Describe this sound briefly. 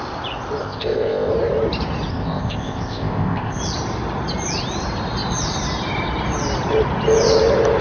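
Whinchat singing: faint high calls early on.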